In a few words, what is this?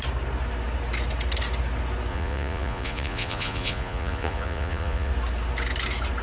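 tap water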